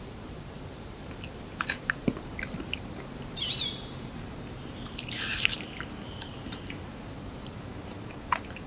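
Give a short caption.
A langur biting and chewing a piece of fruit.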